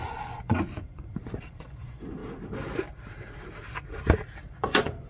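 Hands handling a cardboard watch box on a wooden tabletop: a few light knocks and soft scraping and rubbing of the box.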